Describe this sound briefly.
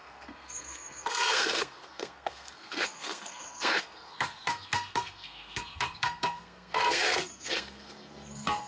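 Steel trowel and concrete blocks being worked: irregular sharp knocks and scrapes as mortar is spread and blocks are tapped down into place.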